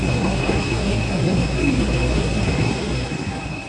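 Steady high whine of a parked airliner's turbine over a low rumble, easing slightly near the end.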